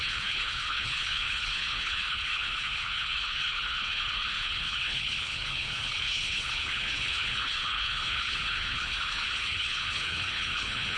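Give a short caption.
Loud, steady rush of wind over an action camera's microphone from the airflow of a speed-flying descent.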